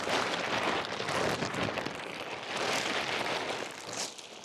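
Plastic tarp rustling and crinkling as it is flipped up off the side of a chicken run, a dense crackling noise that fades out near the end.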